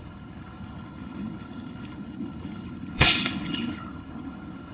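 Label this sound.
air rifle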